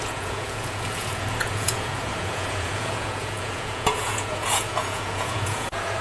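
Hand mixing rice and chicken curry on a steel plate, with faint squishes and clicks, then a steel bowl tipped over the plate, a sharp metal tap about four seconds in and a brief spill of gravy onto the rice just after. A low steady hum runs underneath.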